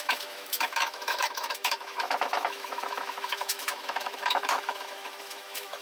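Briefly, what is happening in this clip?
Irregular clicks, knocks and clatter of metal bar clamps being fitted and tightened around a pine frame, over a faint steady hum.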